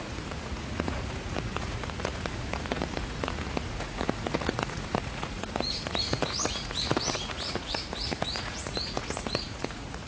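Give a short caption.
Steady rain falling through trees.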